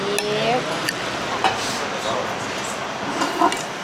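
A fork clinking against a china plate in a few sharp taps, the first two about half a second and a second in, under a short hummed "mmm" in the first second, with low restaurant background noise.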